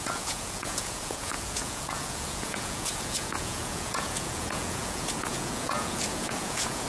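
Tennis ball rallied against a practice wall: a quick, even series of sharp pops as the ball comes off the racket strings, the wall and the hard court, about two a second, the loudest near the end.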